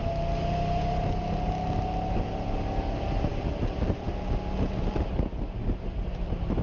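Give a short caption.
Race car's engine heard from inside the stripped, roll-caged cabin, running hard on track. Its pitch climbs in long pulls through the gears.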